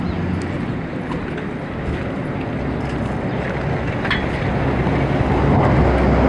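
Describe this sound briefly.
A motorboat engine running as the boat passes through the harbour.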